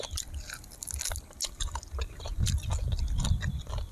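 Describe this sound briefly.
Close-miked eating sounds: chewing and crunching on grilled honey duck and raw greens, with frequent sharp mouth clicks and bites.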